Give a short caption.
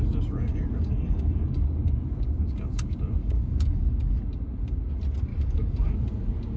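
Road and engine noise inside a moving car's cabin: a steady low rumble.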